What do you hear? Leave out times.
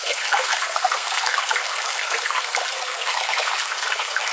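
Forest river flowing steadily: a continuous splashing and trickling of water, with no deep rumble underneath.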